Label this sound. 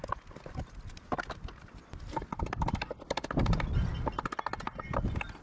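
carpentry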